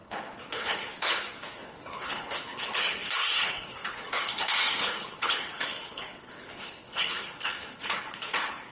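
Metal kiln door being latched shut: an irregular run of metallic clanks, clicks and rattles as its latch and clamp are fastened, loudest about four and a half seconds in, stopping near the end.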